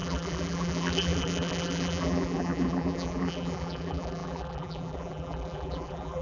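Outdoor ambience: a steady low hum with a few faint, short chirps and small rustles.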